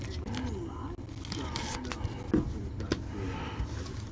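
Trading cards and their packaging being handled on a table: light clicks, rustling and scraping, with one sharper knock about two and a half seconds in.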